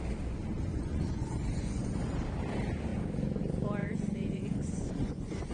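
Road traffic heard from a moving vehicle: a steady engine and road rumble, with a steadier engine drone standing out from about three seconds in and a short rising call near four seconds.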